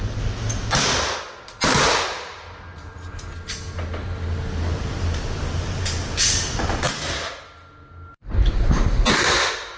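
Handgun shots in an indoor shooting range: about five sharp cracks at irregular intervals, each with a short echoing tail. The loudest come about a second in and near the end.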